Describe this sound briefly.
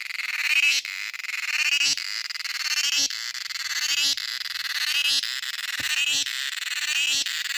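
A cicada singing close by.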